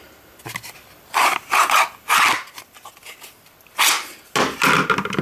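Hard Kydex plastic holsters being handled and set down on a workbench: a series of short clacks and scrapes with quiet gaps between.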